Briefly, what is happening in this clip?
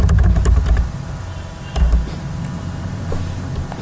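Typing on a computer keyboard.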